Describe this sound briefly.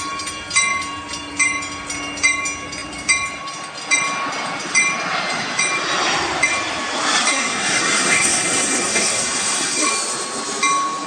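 Metra bilevel commuter train rolling past close by, its wheels clattering over the rail joints.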